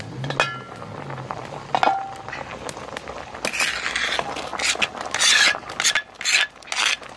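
Two ringing metal clinks as the aluminium pot lid and ladle knock together, then a run of short scraping strokes, about two a second, as a metal ladle scrapes ground spice paste out of a stone mortar into the pot.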